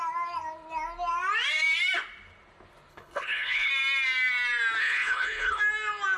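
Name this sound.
cat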